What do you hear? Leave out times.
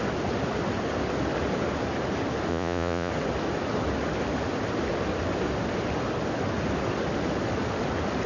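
Creek water flowing steadily: an even, unbroken wash of water noise that holds the same level throughout.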